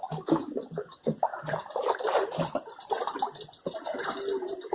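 River water splashing and sloshing in short, uneven bursts around a wading angler fighting a hooked peacock bass on a rod.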